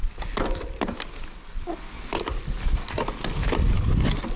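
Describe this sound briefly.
Mountain bike rolling over a rough, rocky trail: irregular sharp clicks and knocks from the bike over a low rumble of wind on the camera microphone.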